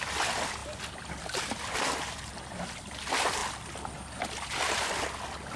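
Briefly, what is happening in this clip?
Plastic bucket bailing muddy water out of a shallow ditch.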